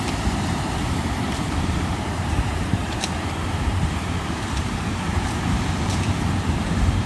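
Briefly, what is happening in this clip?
Steady wind rumbling on the microphone over the wash of ocean surf.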